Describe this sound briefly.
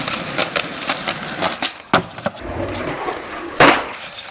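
Skateboard rolling, its wheels giving a run of sharp clicks.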